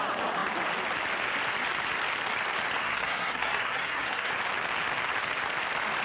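Sitcom audience applauding a punchline: a steady, even wash of clapping.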